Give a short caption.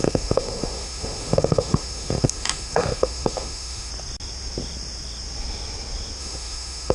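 A steady, high-pitched chorus of insects.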